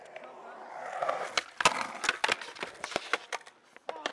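Skateboard wheels rolling on concrete, then a run of sharp clacks and slaps over about two seconds as the board hits the ground and clatters away in a bail, with the loudest crack about two seconds in.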